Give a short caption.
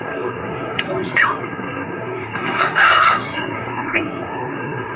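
Caged domestic canary giving short, falling chirps at irregular intervals.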